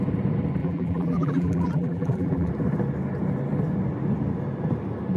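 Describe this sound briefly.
A car in motion: steady engine and road noise from inside the moving car.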